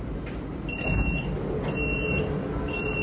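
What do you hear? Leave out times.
Subway train running through a tunnel, a steady low rumble.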